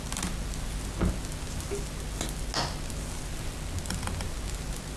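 A plastic squeeze bottle handled by gloved hands: a few soft clicks and knocks, with one sharper click about halfway through.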